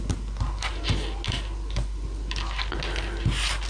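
Fingertips and fingernails pressing and tapping a glued paper butterfly onto card stock, giving scattered light clicks and short paper rustles.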